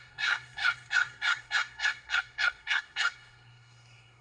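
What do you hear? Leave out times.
Turkey yelping.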